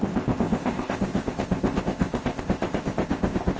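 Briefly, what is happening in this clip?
BR Standard Class 7 'Britannia' Pacific 70013's two-cylinder steam engine working at speed, heard from the train behind it: a fast, even beat of exhaust with the running clatter of the wheels on the rails.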